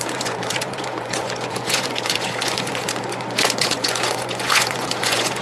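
Packing tape being picked at and pulled off a mailed package: a continuous crinkling and crackling, with two sharp rips about three and a half and four and a half seconds in.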